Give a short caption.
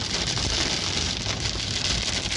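Heavy rain drumming steadily on a car's windshield and body, heard from inside the moving car, with the car's road noise underneath.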